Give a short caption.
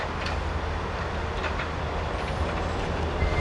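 Tipper lorry's diesel engine running steadily to power its hydraulic loader crane, as the grab drops rubbish into the lorry's body with scattered clatters and knocks.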